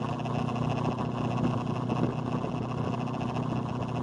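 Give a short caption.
Motorcycle engine running at a steady cruising speed, heard from on the bike with wind and road noise.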